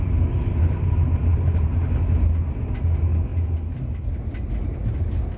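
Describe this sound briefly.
Steady low drone of a Scania K410 double-decker coach cruising at highway speed, engine and road noise heard inside the passenger cabin.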